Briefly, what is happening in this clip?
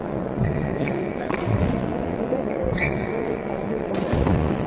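Indoor badminton rally: sharp, separate racket strikes on the shuttlecock echoing in a large hall, over a constant murmur of spectators.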